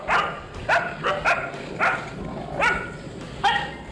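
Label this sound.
dog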